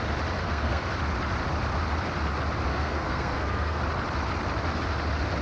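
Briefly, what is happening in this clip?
Steady, loud wind rush and buffeting over the microphone of an ultralight trike gliding with its engine shut off.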